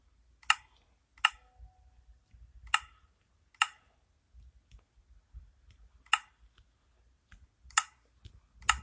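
A series of sharp clicks, about seven of them, at irregular intervals a second or two apart.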